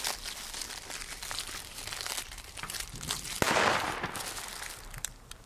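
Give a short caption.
China-Böller D firecrackers exploding on asphalt.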